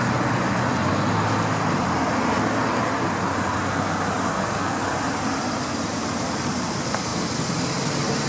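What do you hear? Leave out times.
Steady vehicle noise: car engines running and road traffic, with a low hum throughout.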